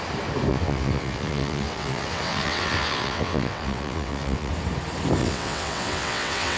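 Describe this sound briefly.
Chiltern Railways Class 165 diesel multiple unit running past along the platform: a steady diesel engine drone.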